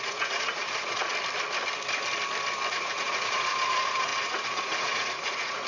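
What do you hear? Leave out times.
Metal lathe running while its cutting tool turns a cast brass piston on a mandrel: a steady whine from the machine over a continuous scratchy cutting noise.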